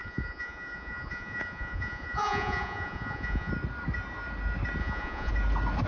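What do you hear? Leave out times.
Container freight train passing close by, its wagons rumbling and clattering over the rails.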